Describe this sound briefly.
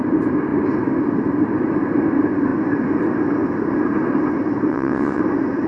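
Steady rumble of street traffic, with no change in level, played back through a speaker from a street webcam feed.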